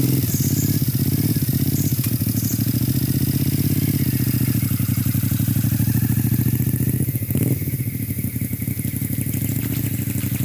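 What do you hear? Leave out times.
Insects trilling in repeated bursts, with short bird chirps.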